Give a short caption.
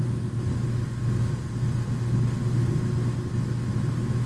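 Steady low background hum and rumble with a faint steady whine above it, unchanging throughout with no distinct events.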